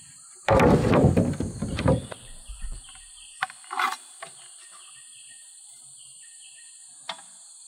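Bamboo poles shifted and knocked on the leafy forest floor, a rustling clatter about half a second in, followed by a few light taps. Under it, a steady high insect drone with repeating chirps.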